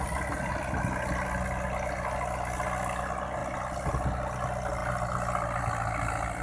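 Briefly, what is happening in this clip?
Diesel engine of a New Holland tractor on crawler tracks, running steadily under load as it works through deep paddy mud, with a constant mechanical wash over the engine hum.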